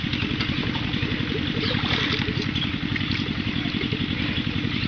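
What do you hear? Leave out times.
Small diesel engine running steadily at idle with an even, rapid chugging beat while its water pump is being primed.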